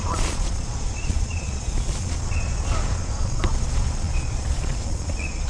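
Outdoor ambience: a steady low rumble of wind on the microphone, with short high chirps from small wild animals every second or so.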